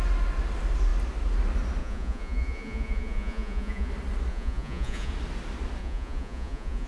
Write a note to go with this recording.
slow walk with few stops through the church